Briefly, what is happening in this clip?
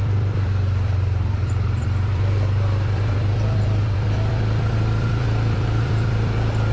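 Honda TMX 125 Alpha motorcycle's single-cylinder four-stroke engine running steadily under way.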